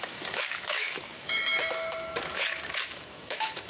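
Toy Winchester Model 1887 lever-action shotgun being worked and fired: a string of sharp clicks and snaps, with a short ringing clang about halfway through.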